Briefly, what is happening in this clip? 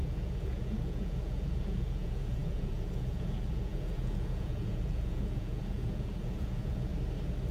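Steady low rumble of the filming vehicle's engine and drivetrain, heard from inside the cab as it crawls slowly along an off-road trail.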